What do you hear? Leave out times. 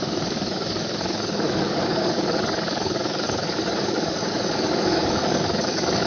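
Helicopter hovering overhead.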